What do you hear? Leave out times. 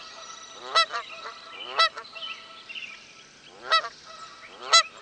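Wind buffeting the microphone.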